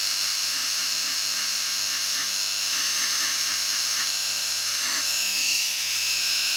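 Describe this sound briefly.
Hand-held electric engraving pen buzzing steadily as its tip cuts and scratches a portrait into polished black granite.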